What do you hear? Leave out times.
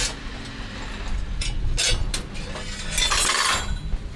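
Stainless steel rods and metal parts clinking and knocking as they are handled on a workbench: several separate light metallic clinks.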